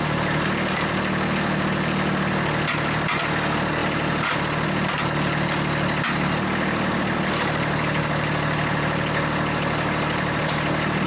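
Compact tractor's diesel engine running steadily, powering the hydraulics of a timber trailer crane that is loading logs, with about eight short sharp knocks and clunks scattered through as the grapple handles the wood.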